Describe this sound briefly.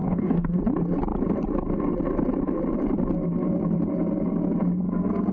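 Steady running drone of a moving bike, a low hum whose pitch drifts slightly up and down.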